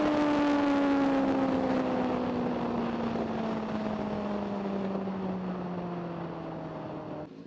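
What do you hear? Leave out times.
Benelli TNT 600i's 600 cc inline-four with an aftermarket Toce exhaust under full-throttle acceleration.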